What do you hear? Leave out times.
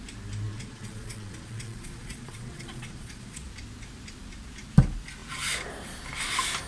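Rhythm 51143 alarm clock ticking softly, with clicks and knocks as it is handled and turned over.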